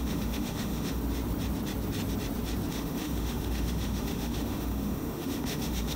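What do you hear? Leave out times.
A cloth rubbed quickly back and forth over a small guitar screw held between the fingertips, polishing its edges smooth.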